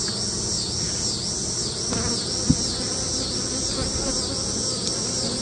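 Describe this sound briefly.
Honey bees buzzing steadily over an open hive.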